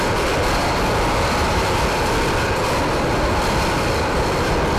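Aircraft carrier USS Gerald R. Ford's heavy steel anchor chain paying out as the anchor drops, its links clattering through the anchor room in a loud, continuous rattle.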